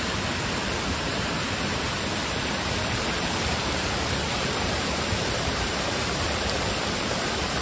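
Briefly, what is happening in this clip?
Waterfall: the steady rush of falling water, even and unbroken throughout.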